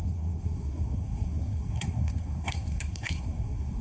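Trauma shears with epoxy-coated handles being worked open and shut, the steel blades giving several sharp clicks in the second half.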